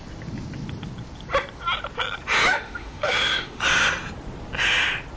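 A man's harsh, raspy vocal bursts without words, about eight ragged gasps in an uneven run starting about one and a half seconds in, after a low murmur.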